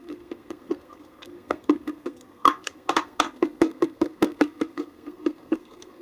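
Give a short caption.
A person biting and chewing sticks of white school chalk close to the microphone.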